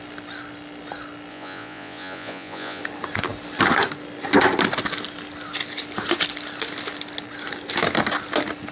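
Phone box packaging being handled: the white box tray and a clear plastic bag of accessories rustle and crackle in several short sharp spells from about three seconds in. A faint steady hum lies underneath.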